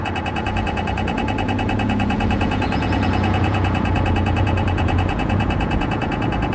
Robert Schumanplein Brussels, Klanklandschap#2 (BAS)
Brussels, Belgium